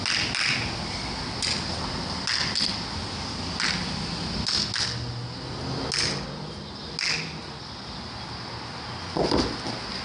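A light football being tapped along with the foot while dribbling: a series of sharp taps, roughly one a second, with a heavier thump about nine seconds in. A steady high hiss runs underneath.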